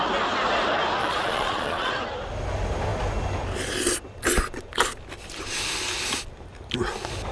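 Train running in a tunnel, then a run of short, loud slurping and chewing noises of someone gobbling noodles in the dark, about three and a half seconds in.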